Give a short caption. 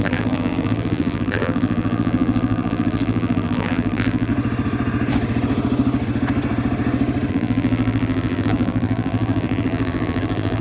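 Honda CRF250F's single-cylinder four-stroke engine running under a rider on a trail.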